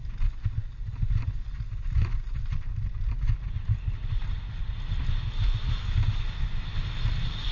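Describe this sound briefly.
Wind buffeting the action camera's microphone over the rumble and rattle of a cross-country mountain bike's tyres and frame on a dirt forest trail.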